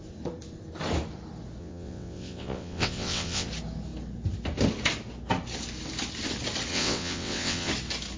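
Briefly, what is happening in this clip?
Irregular kitchen handling sounds: scattered knocks and clicks.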